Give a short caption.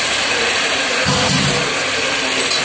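A spoon stirring and scraping against a metal pot of chicken gravy sizzling on the heat, over a steady frying hiss.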